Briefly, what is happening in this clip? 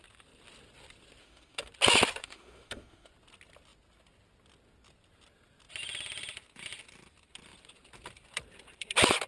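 Airsoft electric AK rifle, a CYMA CM.028, firing short full-auto bursts.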